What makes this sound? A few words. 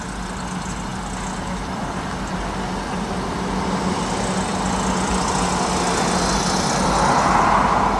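vehicle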